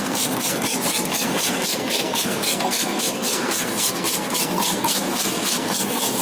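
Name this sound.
scrubbing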